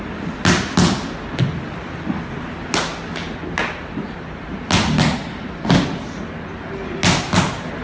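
Loud stomps on a hard floor in a slow, uneven rhythm, often in pairs about a third of a second apart, about a dozen in all.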